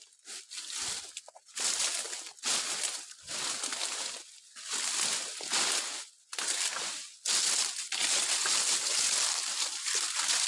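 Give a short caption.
Rustling and crackling of leafy branches and dry leaves as someone pushes through dense brush and steps over dry leaf litter and twigs.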